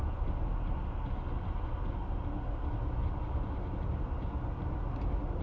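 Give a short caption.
Car driving at highway speed, heard from inside the cabin: a steady low rumble of tyre and engine noise.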